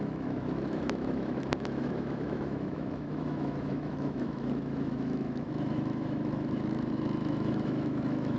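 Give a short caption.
Car engine running steadily.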